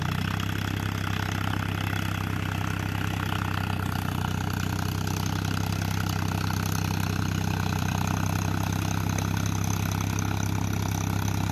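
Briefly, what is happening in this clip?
Powertrac Euro 50 tractor's three-cylinder diesel engine running steadily as the tractor drives.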